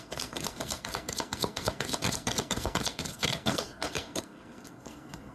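A deck of tarot cards being shuffled by hand, a quick run of riffling card clicks that stops about four and a half seconds in.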